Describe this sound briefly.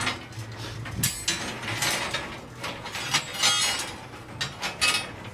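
Steel rebar and stirrups of a column cage clinking and scraping against each other as they are handled, in irregular bursts of metallic rattling.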